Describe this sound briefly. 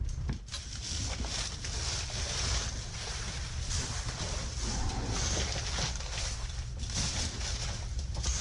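Wind rumbling on a helmet-camera microphone, with irregular rustling and crunching of dry palm fronds and climbing gear as the climber moves.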